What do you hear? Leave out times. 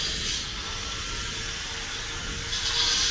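City street ambience.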